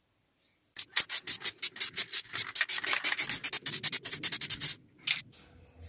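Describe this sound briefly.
An aerosol can of spray varnish is being shaken.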